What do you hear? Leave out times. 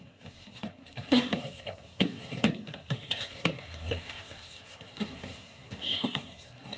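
A hand mixing and squeezing a wet mix of soaked poha, semolina, curd and chopped vegetables in a steel bowl: irregular squishing with scattered knocks and clicks against the bowl.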